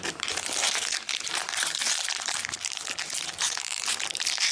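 Foil wrapper of a 2011 Topps football card pack crinkling as it is handled and torn open: a dense run of crackles.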